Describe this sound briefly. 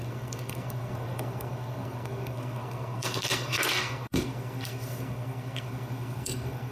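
Metal fork tapping and scraping on a ceramic plate as grilled eggplant is pressed flat, in light scattered ticks over a steady low hum.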